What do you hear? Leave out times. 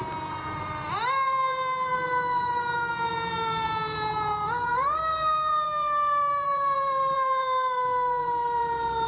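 Fire rescue truck's mechanical siren.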